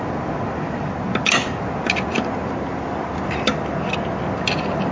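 Small metal clicks and scrapes of a screwdriver tip, ground into a hook, working at a snap ring inside a trailer wheel hub. There are about six separate clinks, the sharpest about one and a half seconds in.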